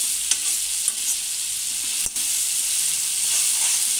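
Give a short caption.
Onion and spice masala sizzling in oil in an iron kadai, with a steel spoon stirring and scraping the pan and clicking against it now and then.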